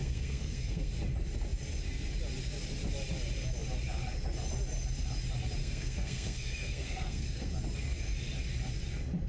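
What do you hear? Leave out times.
Cabin sound of a KiHa 30 and KiHa 37 diesel railcar pair on the move: a steady low rumble of engine and wheels on rail.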